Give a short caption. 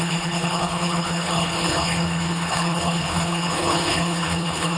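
Multirotor drone's electric motors and propellers running in flight: a loud, steady hum, heard through the camera carried on board.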